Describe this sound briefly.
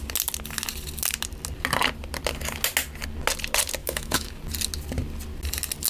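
Small clear plastic snack bags crinkling in the hands in dense, irregular crackles as they are handled and opened. Small dry hamster treats are tipped from a bag into a plastic storage box.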